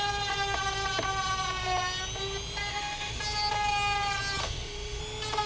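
Handheld rotary tool cutting a rectangular opening in a plastic fender panel. It gives a steady high whine that sags a little in pitch as the bit bites, with several sharp ticks as the bit catches the plastic.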